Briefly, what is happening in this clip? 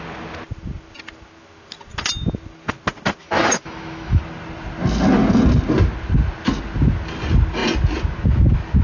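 Scattered clinks, knocks and scrapes of steel parts being handled on a steel workbench: a steel mounting plate, bolts and nuts being fitted to the base of an anvil. A faint steady hum runs underneath.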